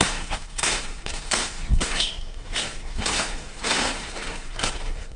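Leafy forest undergrowth rustling and crackling as stems and leaves are pushed aside and broken by hand, in a quick, irregular run of strokes.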